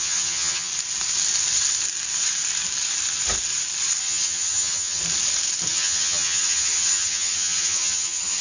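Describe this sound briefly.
Spinach sizzling steadily as it wilts in a non-stick frying pan, stirred with rubber-tipped tongs, with a few light knocks of the tongs against the pan.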